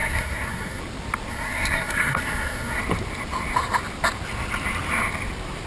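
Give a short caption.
Water and wind noise around a small fishing skiff.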